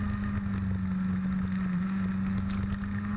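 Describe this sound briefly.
Motorcycle engine heard from on board as the bike is ridden around a track: a steady engine note that rises and falls with the throttle through the corners.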